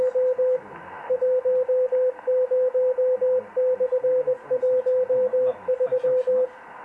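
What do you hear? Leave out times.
Morse code (CW) signal received on the 15 m amateur band through a Kenwood TS-890 transceiver: a single steady tone keyed on and off in dots and dashes over constant receiver hiss.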